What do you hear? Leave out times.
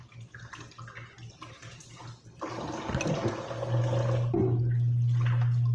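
Dishwashing at a kitchen sink: water running and dripping, with dishes and a plastic container being handled in short clatters.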